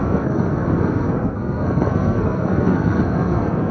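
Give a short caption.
Wind blowing across the microphone in open sand dunes: a steady low rushing noise that swells and eases a little.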